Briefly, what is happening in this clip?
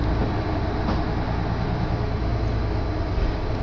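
Diesel railcar running, with a steady engine drone and rail noise.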